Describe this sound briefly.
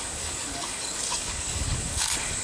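Leopard at a carcass among dry twigs and grass.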